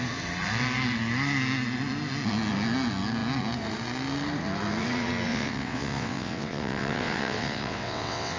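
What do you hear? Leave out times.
Vintage motocross motorcycles racing on a dirt track. Their engine notes keep rising and falling in pitch as the riders work the throttle through the course.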